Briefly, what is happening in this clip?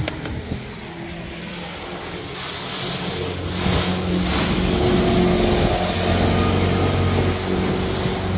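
A motorboat engine running as the boat passes close at speed.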